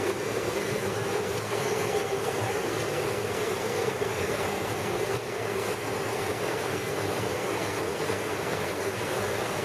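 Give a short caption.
MAN Roland 300-series sheetfed offset printing press running, a loud steady mechanical drone and hiss with no clear beat.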